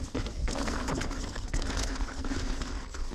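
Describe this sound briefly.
Mountain bike riding down a rough trail with the sound recorded on the bike or rider: heavy wind rumble on the microphone, tyres crunching over dirt and stones, and frequent knocks and rattles from the bike.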